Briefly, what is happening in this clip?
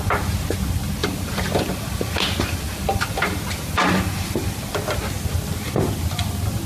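Irregular small clicks and knocks of a power cord and its plastic connector being handled and fitted inside an electric pallet jack's wiring compartment.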